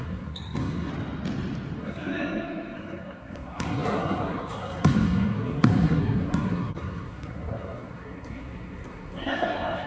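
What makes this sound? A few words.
basketball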